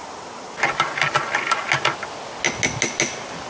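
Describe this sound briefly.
A metal spoon clinking and scraping against dishes while stirring.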